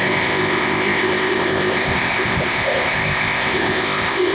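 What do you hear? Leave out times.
Steady whooshing of a motor-driven blower, with a hum that fades in and out.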